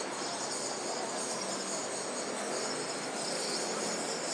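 Steady outdoor background noise: an even, high-pitched buzz over a low hiss, with no distinct events.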